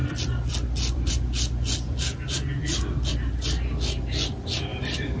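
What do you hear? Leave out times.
Gillette Rocket safety razor with a Gillette Sputnik blade (third use) scraping through lathered stubble on the neck.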